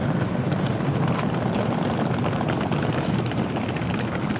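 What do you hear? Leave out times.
Steady, dense din of a train station waiting room.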